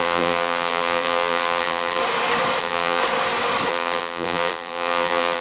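Small, irregular metallic clicks and scrapes as a screw is handled and started by hand into the gearcase of a Johnson 15 HP outboard's lower unit.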